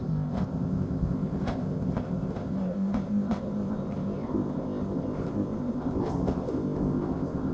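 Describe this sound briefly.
Diesel multiple unit's engine heard from the driving cab as the train moves along the line.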